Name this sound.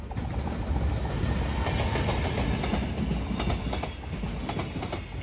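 freight train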